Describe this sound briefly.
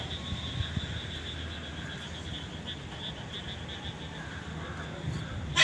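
Light rain with a steady, fast high-pitched trill in the background.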